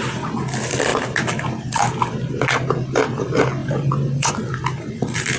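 Mouth noises of biting and chewing a hard-fried corn taco shell: a string of sharp, crisp crunches at irregular intervals, the loudest about four seconds in.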